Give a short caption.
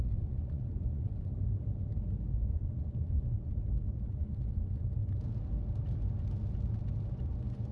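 Steady road noise of a Mazda 3 driving on a rain-wet road, heard from inside the car: a low rumble of tyres and engine.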